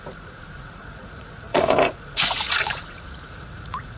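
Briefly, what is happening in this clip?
Water splashing and dripping at close range.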